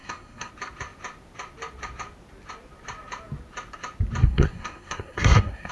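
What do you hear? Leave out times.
Airsoft gunfire.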